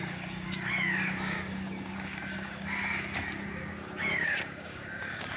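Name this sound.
crow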